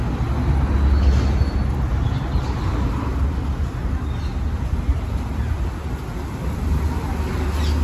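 City street ambience: a steady low rumble of road traffic, with a few faint, short high chirps.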